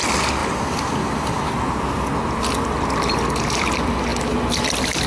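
A hooked carp thrashing at the surface in shallow water makes a splash right at the start. Water laps and sloshes as the fish is drawn over the landing net, with a few light clicks near the middle and end.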